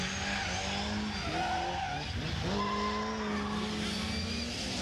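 Rally car engine running hard on the stage. Its note dips, then climbs again about two and a half seconds in and holds.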